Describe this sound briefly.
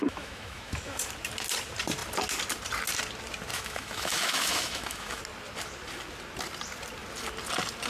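Soft clicks of garlic cloves being peeled and dropped on a wooden board.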